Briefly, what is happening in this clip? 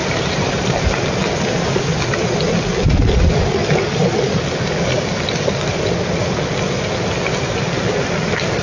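A pan of onion-and-tomato curry simmering on a portable gas stove, a steady hiss with a few light clicks.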